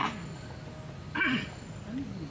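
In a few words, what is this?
human voice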